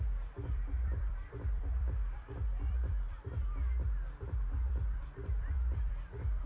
Tempelhofer Feld, Berlin, Deutschland - poplar trees, soundsystem
place revisited, it's disappointing, a sound system somewhere nearby is occupying the place, along with the hum of hundreds of people BBQing...
(Sony PCM D50, DPA4060)